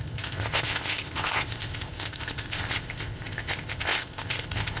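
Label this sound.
foil wrapper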